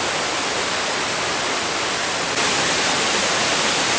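A waterfall plunging down a cliff into a creek, making a steady rush of falling water. It steps up louder and brighter a little past halfway through.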